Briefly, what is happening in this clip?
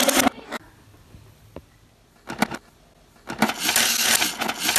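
Toy cars and trucks rolling across a wooden floor in several rattling runs.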